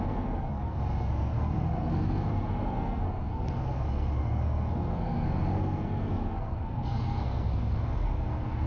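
Volvo B9R coach running along the road, heard from inside the passenger saloon: a steady low rumble of its rear-mounted 9.4-litre six-cylinder diesel with road noise, the engine note rising and falling several times.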